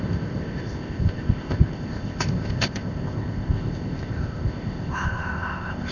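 Steady car-cabin hum with a few sharp taps and clicks as a capuchin monkey's hands hit the dashboard buttons and touchscreen. About five seconds in comes a short steady tone lasting under a second.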